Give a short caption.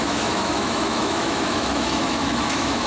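Air-powered tire buffer running steadily against a truck tire's rubber, roughing it for a patch: a constant whirring hiss.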